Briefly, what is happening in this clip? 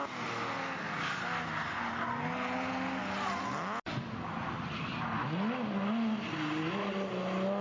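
Drift cars' engines revving and falling as the cars slide through corners, over tyre squeal and hiss.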